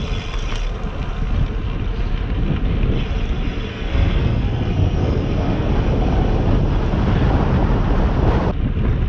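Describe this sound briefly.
Heavy wind buffeting a GoPro's microphone on a moving bicycle: a loud, steady rumble that holds throughout.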